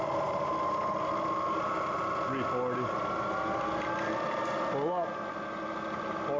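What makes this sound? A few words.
milling machine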